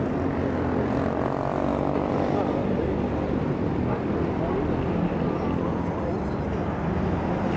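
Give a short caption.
Steady low rumble of city road traffic, with cars and trucks on the street and on the elevated expressway overhead.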